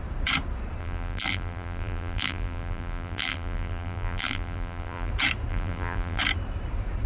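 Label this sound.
tick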